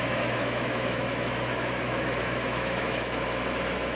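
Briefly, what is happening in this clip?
Baroness LM320AF ride-on front-deck mower running steadily while cutting tall grass.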